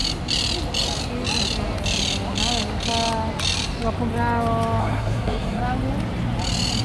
Centro Histórico, Málaga, Prowincja Malaga, Hiszpania - Malaga Birds
Even in the center of a bustling city, you can still hear a symphony of exotic birds. Recorded with Zoom H2n.